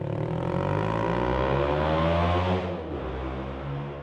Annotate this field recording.
Sounds from a 2nd floor balcony of one of the city's main streets, Analipseos.